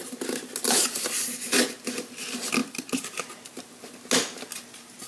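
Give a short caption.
Hands handling the packaging inside an opened cardboard box.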